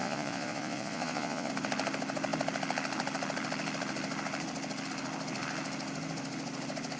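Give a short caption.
Light helicopter taking off: the engine and turning rotor run steadily on the pad.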